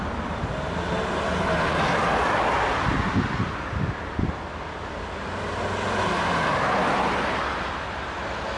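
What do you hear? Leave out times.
A convoy of tow trucks driving past one after another, engine and tyre noise swelling and fading as each vehicle goes by. Horns toot among them.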